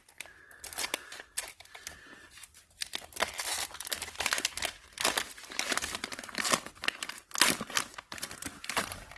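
Plastic wrapper of a Donruss basketball card value pack being torn open by hand, crinkling and crackling in irregular bursts, loudest through the second half.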